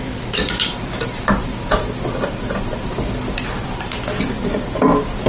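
A few scattered short clicks and knocks as neodymium magnets are pushed along between steel bars with a wooden dowel and fingers; the loudest knock comes about four and a half seconds in.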